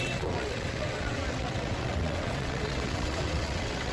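Vehicle engines running, a steady low rumble, with faint voices in the background. A single sharp knock comes about half a second in.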